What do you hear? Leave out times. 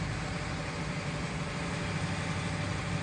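Volkswagen Kombi van's engine running steadily at low speed, heard from inside the cab, with the even noise of the tyres on a dirt road.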